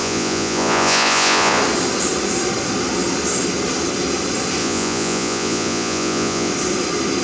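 Two LPG burners of a gas bhatti burning on high pressure with a steady rushing noise. About a second in it swells louder for about half a second, then settles back to the same level.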